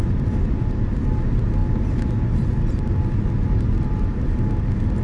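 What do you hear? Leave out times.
Cabin noise inside a Boeing 787-9 airliner on final approach: a steady low rumble of engines and airflow with a faint, thin steady tone above it.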